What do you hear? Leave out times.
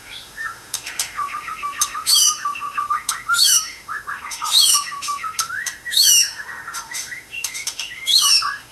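Caged male white-rumped shama singing: a long series of varied phrases of clear whistles, quick sweeping notes and fast rattling trills, with short pauses between them. The owner judges the bird not yet at his best, just after a bath.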